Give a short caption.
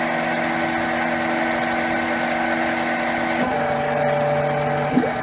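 CNC mini lathe running under its stepper-motor program, with a steady machine hum and whine as a two-flute end mill bores into aluminum.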